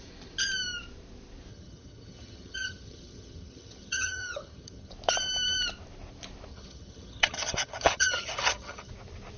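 Young kittens giving short, high-pitched squeaky mews, about half a dozen calls, several dropping in pitch at the end. A brief burst of scratchy noise comes around eight seconds in.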